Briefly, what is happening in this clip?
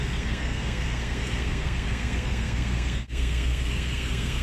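Steady drone of a boat's engine under the rush of its churned-up wake.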